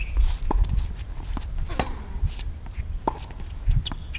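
Tennis ball struck by rackets and bouncing on a hard court during a baseline rally: a series of sharp pops a second or so apart.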